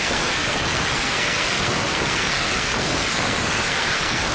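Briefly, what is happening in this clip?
Loud, steady wind rushing over a helmet-mounted camera's microphone at speed on a snowmobile, with no engine tone standing out.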